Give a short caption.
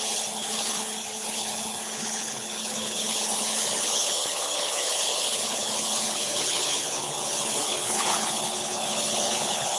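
Pressure washer spraying a car.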